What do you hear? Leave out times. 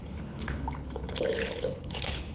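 A wire whisk stirring foamy dish-soap solution in an aluminium pot, with irregular rapid clicks and scrapes against the metal and sloshing and splashing of the liquid.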